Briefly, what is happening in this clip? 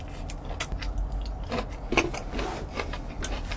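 Close-up eating sounds of a man biting and chewing crispy Goobne Gochu Basasak fried chicken, with scattered soft crunches and mouth clicks throughout.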